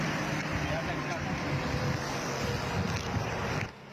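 Wind buffeting a phone microphone outdoors: a loud, steady rushing noise with low rumble and faint voices underneath, starting abruptly and cutting off just before the end.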